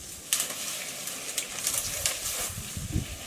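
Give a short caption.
An African elephant feeding in a tree: leaves rustling and twigs crackling and snapping as it pulls at branches, with a couple of low thuds.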